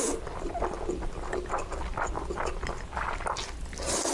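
Close-up eating sounds of spicy chewy cold noodles: a loud slurp at the start, then steady wet chewing with many short clicks, then another long slurp near the end.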